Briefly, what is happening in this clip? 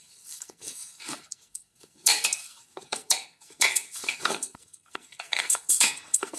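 Hands kneading soft bread dough in a plastic bowl: irregular pressing and slapping sounds, with the bangles on the wrist clinking against each other and the bowl.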